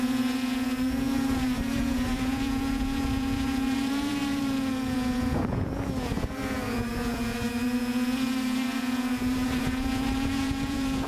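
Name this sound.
drone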